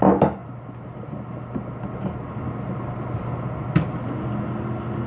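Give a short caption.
Water-cooling fluid dripping and splashing as it is pushed by syringe into the tubing of an all-in-one liquid cooler being refilled, with a few sharp knocks.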